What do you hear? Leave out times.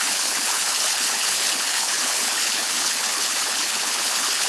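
Three-tier Henri Studio Renaissance fountain running: water spills steadily off the scalloped tier edges and splashes into the basin below, giving a continuous, even splashing hiss.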